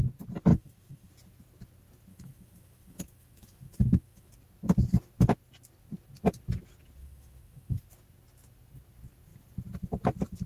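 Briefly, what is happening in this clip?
Irregular small clicks and knocks, some in quick clusters, from a screwdriver working the screws in the front housing of a Parkside Performance PABSP 20-Li B2 cordless drill while hands shift the plastic drill body.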